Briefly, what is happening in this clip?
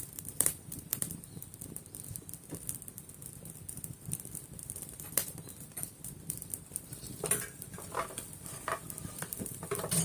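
Irregular sharp crackles and small clicks, scattered unevenly throughout, over a faint steady hiss.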